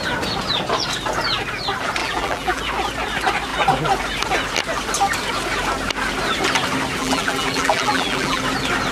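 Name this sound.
chickens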